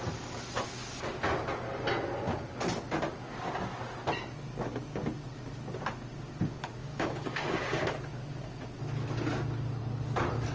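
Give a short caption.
Kitchen work sounds: repeated knocks and clatter of tools, dishes and containers over a steady low hum from kitchen equipment.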